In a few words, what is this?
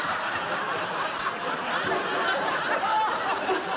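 audience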